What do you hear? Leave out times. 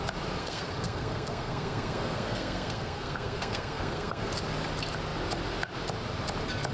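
Large kitchen knife chopping crispy deep-fried pork on a wooden chopping block.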